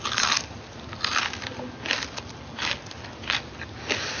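A person chewing a mouthful of puffed rice cake close to the microphone: about six short, crisp crunches as the cake breaks between the teeth.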